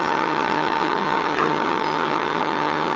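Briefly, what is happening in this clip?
Standing electric locomotive coupled to a passenger coach.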